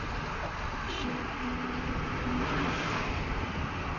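Steady road and wind noise of a car cruising at speed, heard from inside the car: tyre rumble with a hiss of rushing air.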